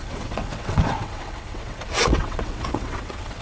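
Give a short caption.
Scattered knocks, clicks and rustles of a pilot handling gear inside a small plane's cockpit with the engine not running.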